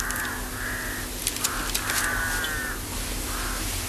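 A bird calling, a run of about five short harsh calls with the longest a little past the middle, along with a few faint clicks.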